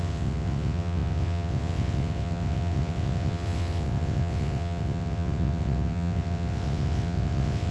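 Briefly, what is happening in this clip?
A lobster boat's engine running steadily while underway, a constant low drone with a faint higher whine through most of it, over the wash of water along the hull.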